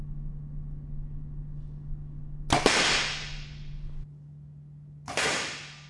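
A compound bow shot with a broadhead-tipped arrow slamming into a 17-gauge steel plate: a sudden loud crack followed by a long echo in a big open space. The crack is heard twice, about two and a half seconds apart.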